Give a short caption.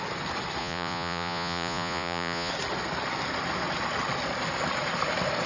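Small rocky creek running steadily, a continuous rush of water, while a soft plastic water-filter reservoir is held in the current to fill.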